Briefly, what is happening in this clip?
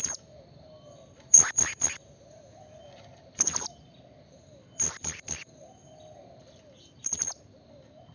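Blue-crowned hanging parrot (serindit) giving short, shrill, high-pitched calls, some in quick pairs. Two calls come well apart.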